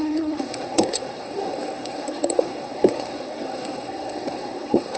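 Mostly near silence, broken by a few faint sharp clicks as a rerooting needle is pushed through a soft vinyl doll scalp. The clearest click comes about a second in, with weaker ones around three and five seconds.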